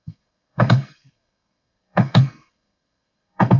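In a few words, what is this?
knock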